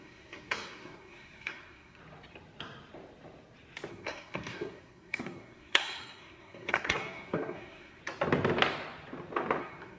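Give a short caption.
Plastic tail light housing and parts being handled and set down on a pickup's bed: irregular clunks, taps and clicks.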